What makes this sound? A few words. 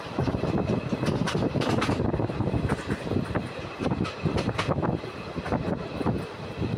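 train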